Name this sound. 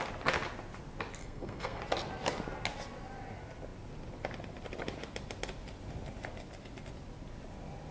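plastic packet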